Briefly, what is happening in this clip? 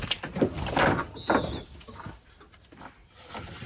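Camping gear being handled and moved about: repeated knocks, thumps and clatter as things are pulled from a camper trailer's rear hatch and set down, in uneven bursts with short pauses.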